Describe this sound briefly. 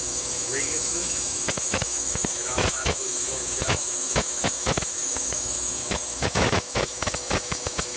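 Wire EDM machine cutting: a steady high hiss from the sparking wire and its water flush over a steady electrical hum.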